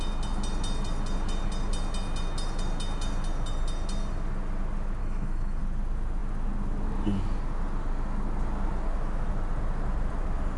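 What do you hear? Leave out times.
Railroad grade-crossing bell ringing in a fast, steady pattern over a continuous low rumble.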